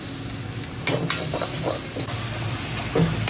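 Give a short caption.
Stir-frying in a steel wok over a gas flame: a metal ladle scrapes and clanks repeatedly against the wok while the food sizzles.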